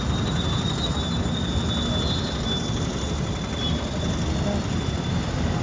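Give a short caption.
Steady engine and road rumble heard from inside a moving bus in city traffic.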